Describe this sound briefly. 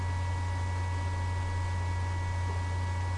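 Loud, steady electrical hum with hiss on the recording: a strong low hum with fainter high, steady tones above it.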